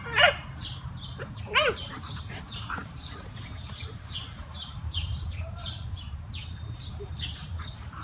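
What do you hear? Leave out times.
A German shepherd barks in play.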